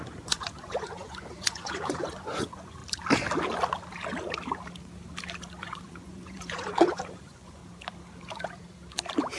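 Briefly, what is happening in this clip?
Water splashing and slapping irregularly against an inflatable rubber boat as it rides small waves, over a faint steady low hum.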